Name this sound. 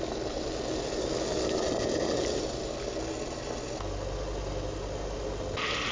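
boiling liquid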